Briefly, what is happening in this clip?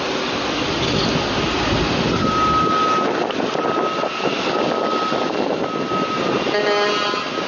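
Regional jet's rear-mounted turbofan engines running as it taxis: a steady, slightly pulsing high whine over a broad rumble.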